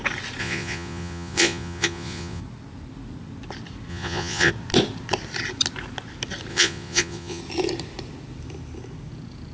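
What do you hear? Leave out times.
Plastic Lego bricks being handled and snapped together: a string of sharp plastic clicks.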